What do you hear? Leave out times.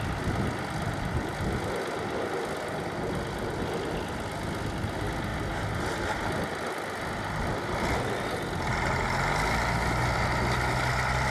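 Tractor engines running steadily.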